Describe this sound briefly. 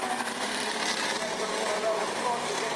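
Engines of banger racing cars running and revving on the track, under continuous talk and chatter from spectators close by.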